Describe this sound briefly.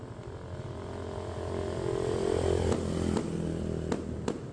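Consumer fireworks cake firing aerial shells: sharp bangs at irregular intervals, sometimes a few close together.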